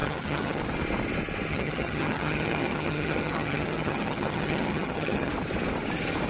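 A wooden motorboat's engine running steadily as the boat moves across choppy water, a loud, even noise without pauses.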